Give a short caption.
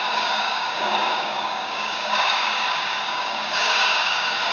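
Ice hockey rink sound during a game: a steady hum from the rink's machinery, with skates scraping across the ice several times.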